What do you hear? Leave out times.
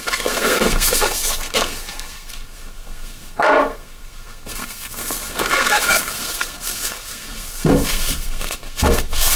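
Packing being pulled off a boxed subwoofer: polystyrene foam end pieces lifted away and set down with a few sharp knocks.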